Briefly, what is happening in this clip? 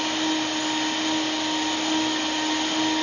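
Stainless-steel drum canister wet/dry vacuum cleaner running steadily while its hose nozzle is worked over fabric chair seats: a constant motor hum with a steady whine, swelling slightly in loudness now and then.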